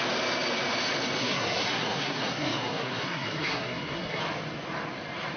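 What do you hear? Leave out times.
Airbus A319's twin CFM56 turbofans at takeoff thrust.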